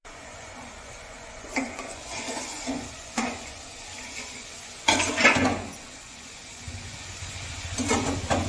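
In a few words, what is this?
stirring pan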